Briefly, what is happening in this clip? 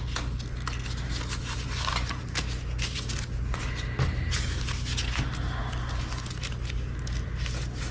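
Paper banknotes rustling as hands sort, thumb through and lay down bills, with scattered short snaps of paper, over a steady low hum.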